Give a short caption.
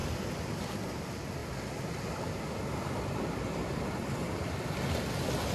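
Sea surf washing and breaking steadily against a rocky shoreline, with wind buffeting the microphone.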